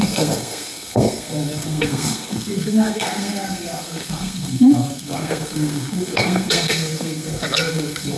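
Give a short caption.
Knife and fork scraping on a plate as a steak is cut, with a few sharp clinks of cutlery against the plate.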